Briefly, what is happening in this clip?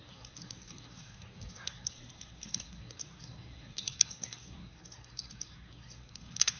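Wood log burning on embers, crackling with irregular sharp pops.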